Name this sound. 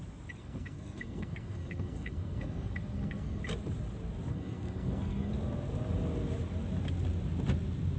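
turn signal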